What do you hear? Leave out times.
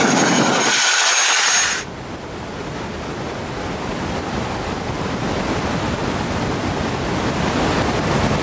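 Tandem-rotor CH-47 Chinook helicopter: loud, rapid rotor chop with engine and turbine noise, and a high whine in some stretches.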